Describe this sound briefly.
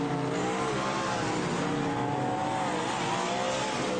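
Several speedway stockcar engines racing together, their pitch rising and falling as the cars rev through a corner, over a steady noise of tyres and exhaust.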